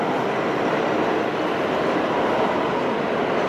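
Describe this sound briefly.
Steady, even din of a busy indoor exhibition hall, with no single event standing out.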